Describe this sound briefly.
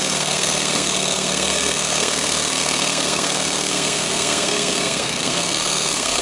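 Jigsaw running at full speed as its reciprocating blade plunge-cuts into an MDF board: the saw is tipped on the nose of its shoe and lowered onto the line so it bores in without a pilot hole.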